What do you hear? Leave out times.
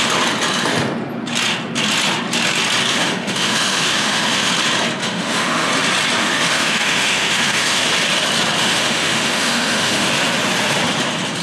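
FRC competition robot's drive motors and gearboxes running as it drives across carpet.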